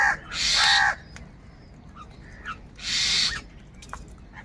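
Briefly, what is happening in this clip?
House crows calling in loud bouts of harsh caws, several birds overlapping at times, with quieter gaps between the bouts and some higher, chirpier calls mixed in.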